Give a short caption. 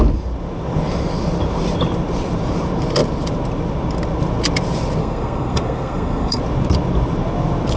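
Vehicle engine idling while stopped, a steady low hum, with scattered clicks and knocks.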